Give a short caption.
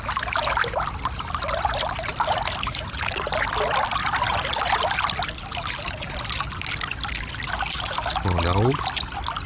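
Shallow river water running and trickling around hands rummaging through the stream bed.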